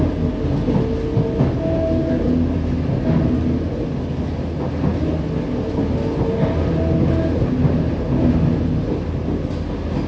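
Interior running noise of a Kawasaki-Sifang C151B metro train car under way: a steady rumble from wheels and running gear, with short humming tones that come and go and occasional clicks.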